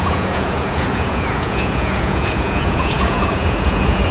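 Outdoor ambience: a steady low rumble and hiss with a few faint bird chirps.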